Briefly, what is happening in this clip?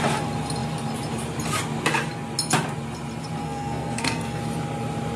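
Boring machine running with a steady drone and a steady mid-pitched whine. Scattered metallic clinks and knocks come as cast-iron brake cylinder housings are handled at the machine, about eight of them at irregular intervals.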